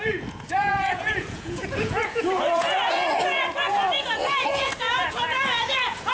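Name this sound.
crowd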